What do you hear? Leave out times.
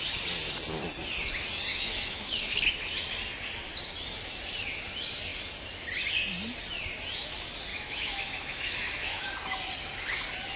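Birds chirping in many short calls over a steady, high-pitched insect drone.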